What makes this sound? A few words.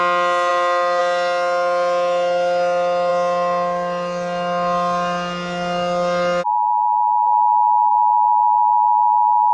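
alert siren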